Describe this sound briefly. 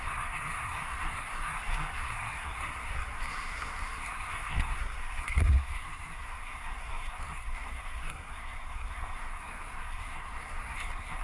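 Mountain bike riding fast along a leaf-covered dirt trail: tyres rumbling and wind rushing over the microphone, with a few sharp knocks as the bike jolts over bumps.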